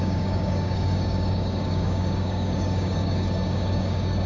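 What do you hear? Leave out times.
Steady drone of a helicopter in flight, heard from inside the cabin: a deep hum from the rotors and engine with a steady higher whine over it.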